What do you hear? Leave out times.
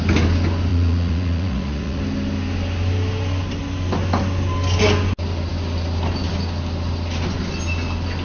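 Radio-controlled Huina model excavator working: a steady low motor hum with a whine that shifts as the arm and bucket move, and a few brief scrapes and rattles as soil is dug and dropped.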